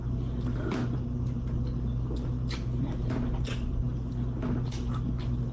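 Hands squeezing lime wedges and handling food on a plate: scattered soft clicks and squishes over a steady low hum.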